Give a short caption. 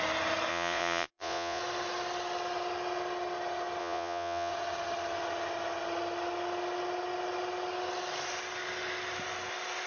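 3D-printed micro Pelton turbine spinning its small DC motor-generator with no load: a steady whine over the hiss of the water jet spraying on the runner.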